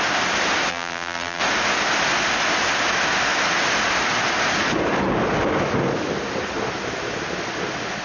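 Heavy rain pouring steadily, with a low rumble of thunder about halfway through and another near the end; after the first rumble the rain's hiss is a little softer.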